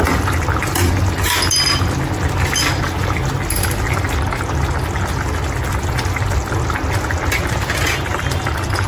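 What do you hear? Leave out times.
A stainless steel ladle stirring a thick curry in a stainless steel pan.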